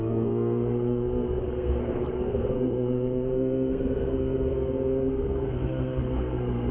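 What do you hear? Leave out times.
Kawasaki ZX-10R inline-four engine through an SC Project CRT aftermarket exhaust, pulling hard while riding: the revs climb and fall back repeatedly as it works through the gears.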